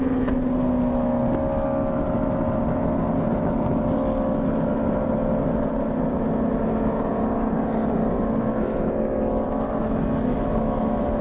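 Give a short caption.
Yamaha R1 inline-four engine heard from the rider's seat at freeway speed.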